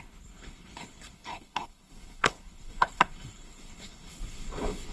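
Knife chopping raw fish on a wooden block: about nine sharp, irregular knocks of the blade striking the wood.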